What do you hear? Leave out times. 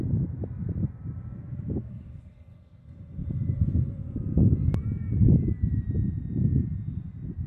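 Motor and propeller of an electric Carbon-Z Cub RC plane flying overhead: a thin, high whine that slides up and down in pitch as it passes and the throttle changes.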